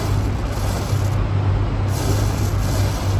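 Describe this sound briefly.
Matchsticks standing in a row catching fire one after another, a steady fizzing hiss of match heads igniting, with a steady low hum underneath.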